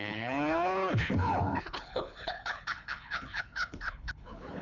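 A long, loud vocal cry held for about a second, its pitch bending sharply down at the end, followed by about a dozen short bursts, like laughter, roughly four a second.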